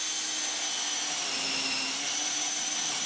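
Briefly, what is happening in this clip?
Cordless drill boring a large wood bit, about an inch and a quarter, down through a wall's wooden top plate.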